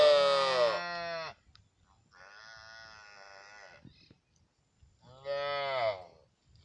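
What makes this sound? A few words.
calf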